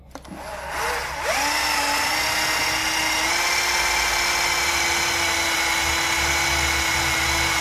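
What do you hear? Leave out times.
Cordless drill driving a Phillips self-drilling screw into a metal electric-fence post bracket.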